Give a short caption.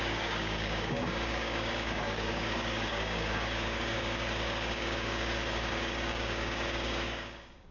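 Kubota B-series compact tractor's diesel engine running steadily at a constant speed.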